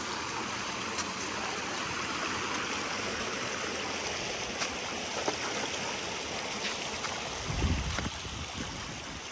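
River water rushing steadily, with a brief low rumble about seven and a half seconds in.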